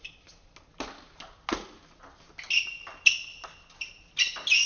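Table tennis rally: the ball clicks sharply on the table and off the bats, about a dozen quick knocks, some with a short high ring, coming closer together in the second half.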